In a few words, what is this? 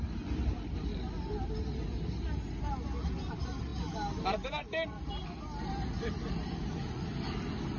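van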